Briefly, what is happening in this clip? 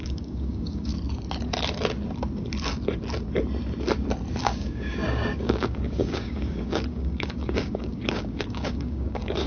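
Close-miked crunching and chewing of pieces of crunchy Nacho Cheese Doritos taco shell, in many short, irregular crunches.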